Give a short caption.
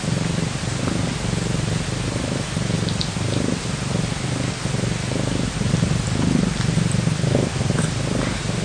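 Domestic cat purring, a faint, low, steady purr.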